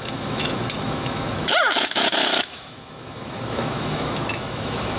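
A power driver runs in one short burst of just under a second, about two seconds in, its pitch rising as it spins up, running down the nuts that clamp the two brake stator halves together. Steady background noise fills the rest and grows a little louder after the burst.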